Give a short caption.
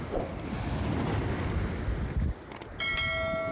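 Sea surf washing in and out.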